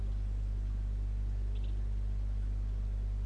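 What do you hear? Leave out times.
Steady low electrical hum with a faint hiss in the recording.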